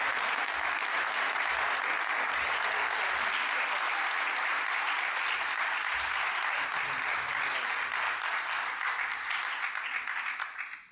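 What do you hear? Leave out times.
Audience applauding steadily.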